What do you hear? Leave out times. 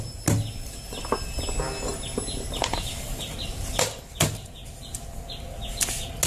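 Wooden pestle pounding and mashing green oleaster fruit in a plastic bowl on a wooden chopping board.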